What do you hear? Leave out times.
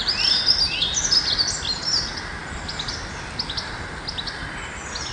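Small songbirds singing.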